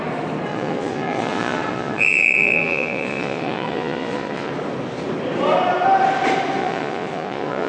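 A referee's whistle gives one short, steady, shrill blast about one and a half seconds in, over the noise of an ice arena's crowd. A little before the end, spectators' voices call out.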